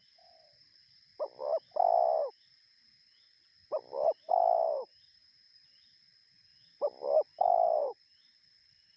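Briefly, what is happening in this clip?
Spotted dove cooing.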